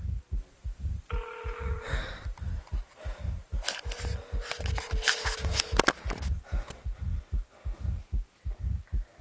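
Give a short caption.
Mobile phone call tones from a flip phone held to the ear.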